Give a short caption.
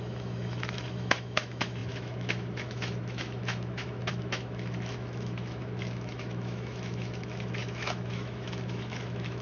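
Plastic chocolate-bar wrappers crinkling and crackling as a multipack bag is torn open and the bars are handled.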